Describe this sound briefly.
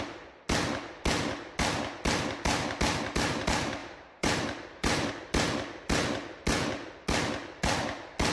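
Springfield Armory Saint Victor 7.5-inch AR pistol in 5.56 NATO/.223 firing semi-automatic.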